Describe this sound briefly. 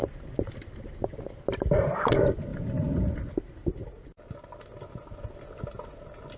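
Underwater noise heard through a diving camera's housing: water swishing and gurgling as the spearfisher moves, broken by sharp knocks and thumps.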